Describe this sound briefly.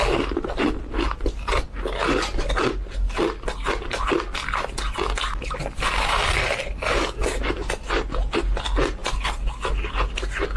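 Ice chunks being bitten and crunched between the teeth, picked up close by a clip-on microphone. The crunches come thick and irregular throughout, with a few louder bites.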